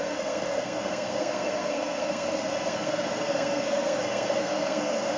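Steady hum and hiss of background noise, even throughout, with no distinct clicks or knocks from the nut and washer going on.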